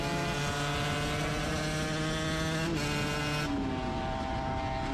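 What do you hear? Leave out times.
2003 Aprilia MX125 supermoto's single-cylinder two-stroke engine under way, its revs climbing and dropping in steps as it changes gear.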